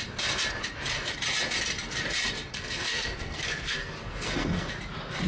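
A run of irregular clicks, rattles and scrapes close to a body-worn GoPro as its wearer moves, with two dull thumps near the end.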